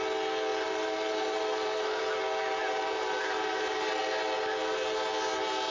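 Air horn of a Norfolk Southern GE Dash 9 locomotive, sounded as it approaches a grade crossing, holding one long steady blast that cuts off near the end.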